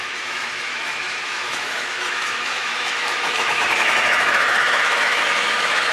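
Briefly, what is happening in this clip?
Lionel O-gauge Chessie EMD SD9 model diesel and its freight cars rolling on three-rail track: a steady whir of motor, gears and wheels with a light clickety-clack.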